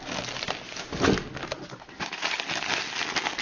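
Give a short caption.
Crinkly red plastic wrapper of a blind-bag toy package being handled and squeezed: continuous crinkling with many small sharp crackles, along with cardboard box handling.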